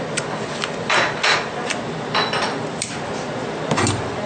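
Gloved hands handling rods of hard candy on a work table: light taps and clicks, two brief rubbing sounds about a second in, a sharp click about three seconds in and a knock near the end as a rod is set down.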